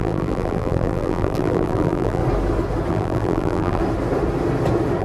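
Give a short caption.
An engine running steadily, a constant low drone with a steady hum that does not rise or fall.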